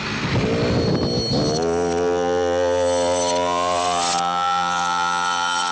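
Snowmobile engine running under way, rough at first, then settling into a steady hum that rises slightly in pitch about four seconds in.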